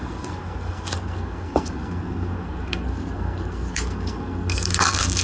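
A plastic spice-rub jar handled in gloved hands and its lid twisted open: a few faint clicks, then a short crackling rattle about five seconds in, over a steady low hum.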